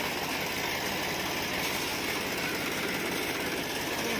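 Small tractor's diesel engine running steadily as the tractor is driven along, heard from the driver's seat.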